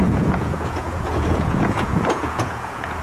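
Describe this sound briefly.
Horse opening a wooden stable door with its mouth: a few sharp clicks and knocks of the door latch.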